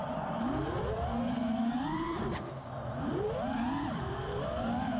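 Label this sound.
FPV drone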